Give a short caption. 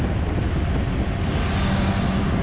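Motorcycle riding on the road: steady wind rushing over the helmet-mounted microphone with the engine's low hum underneath.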